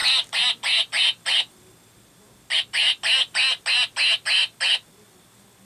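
Plush duck baby toy quacking: three runs of rapid, evenly spaced quacks, about three a second, with a pause of about a second between runs.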